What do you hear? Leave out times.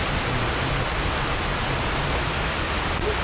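Steady hiss of rain falling on wet rock and vegetation.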